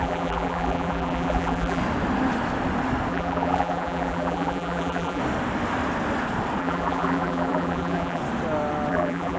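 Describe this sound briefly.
Jet airliner engines, a loud steady rush of noise.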